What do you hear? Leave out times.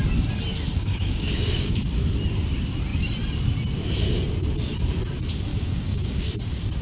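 Steady high-pitched trilling of a cricket or insect chorus, with a low rumble underneath and a few scattered faint short calls.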